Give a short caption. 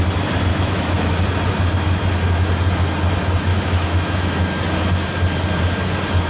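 Steady, unbroken low drone of heavy diesel engines: concrete mixer trucks and concrete boom pumps running continuously during the pour.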